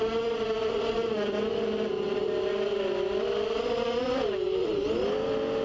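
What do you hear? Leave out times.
FPV racing quadcopter's brushless motors and propellers whining, heard from the drone's onboard camera, the pitch wavering up and down with the throttle.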